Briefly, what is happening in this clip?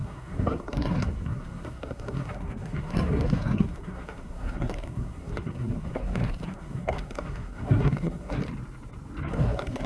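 UAZ-2206 van driving over a rough dirt track, heard from inside the cab: a low engine and drivetrain rumble with irregular knocks and rattles as the body bounces over the ruts.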